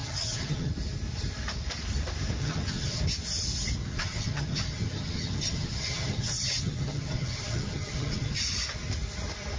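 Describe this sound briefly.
InterCity 125 High Speed Train running at speed over a bridge, heard from outside the coach side: a steady rumble of wheels on rail with irregular sharp clicks scattered through it.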